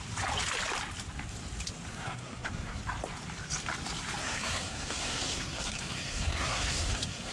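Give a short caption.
Wet mud squelching and sloshing as a person moves barefoot through a mangrove mudflat.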